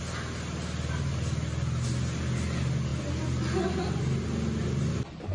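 A motor engine running steadily with a low hum, growing a little louder about half a second in, then cutting off abruptly near the end.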